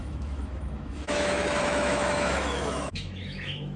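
A small electric appliance motor is switched on and runs with a loud rushing noise and a steady whine for about two seconds. It is then switched off, and its whine drops in pitch as it winds down.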